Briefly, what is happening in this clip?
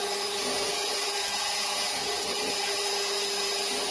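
Homemade milling machine running a 6 mm end mill through aluminium: a steady whine of the spindle with cutting noise over it.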